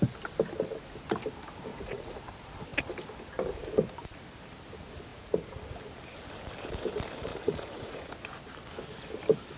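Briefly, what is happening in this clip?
Scattered light knocks and clicks of fishing rod and tackle being handled aboard a small wooden boat.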